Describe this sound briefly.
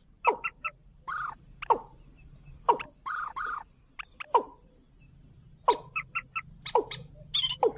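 Bird-lure recording of rail calls, watercock (ayam-ayaman) and mandar.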